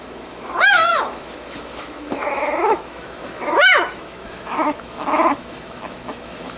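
Newborn Bouvier des Flandres puppies, five days old, crying. Two loud squealing cries rise and fall in pitch, about a second in and again about four seconds in. Rougher, buzzy whines come between and after them.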